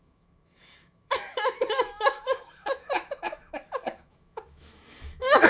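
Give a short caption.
People laughing hard in fits after a short quiet start.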